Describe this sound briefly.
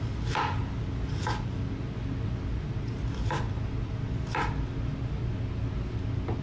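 Kitchen knife slicing ginger on a wooden cutting board.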